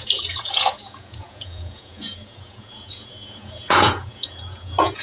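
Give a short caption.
Spoon stirring and scraping raw spiced chicken in a pot, with short clinks and knocks against the pot.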